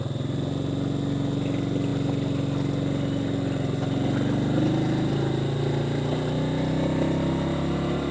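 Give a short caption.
Motorcycle engine running under way as the bike is ridden along a rough road.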